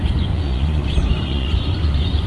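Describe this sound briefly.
Outdoor ambience: a steady low rumble with many brief bird chirps scattered throughout.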